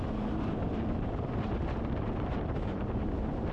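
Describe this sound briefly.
Jet ski engine running steadily under way, with wind noise on the microphone.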